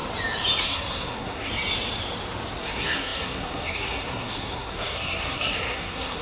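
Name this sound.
bird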